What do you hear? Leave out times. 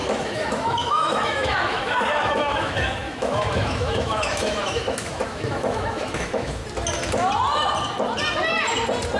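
Floorball play on an indoor court: repeated sharp clicks and knocks of plastic sticks striking the hollow plastic ball and each other.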